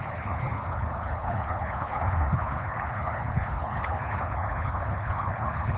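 Insects chirping outdoors: a high-pitched call repeated in short pulses, about two a second, with a low rumble underneath.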